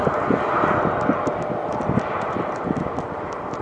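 Jet engine noise from a Boeing 737-800's CFM56-7B engines as the airliner rolls along the runway after landing: a steady hiss that slowly fades, with wind buffeting the microphone.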